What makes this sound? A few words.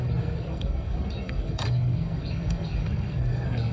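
ladle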